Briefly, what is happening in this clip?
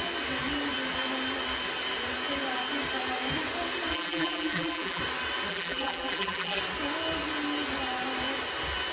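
Handheld electric mixer running steadily, its beaters working dough in a stainless steel bowl. A woman's voice sings faintly beneath it, nearly drowned out.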